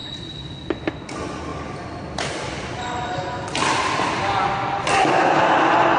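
Badminton hall sounds: two sharp taps in quick succession about a second in, typical of a racket striking a shuttlecock, then players' voices growing louder near the end, echoing in the large hall.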